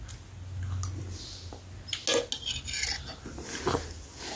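Steel spoon clinking against a stainless steel bowl, one sharp clink about two seconds in and a softer one near four seconds, with little else between.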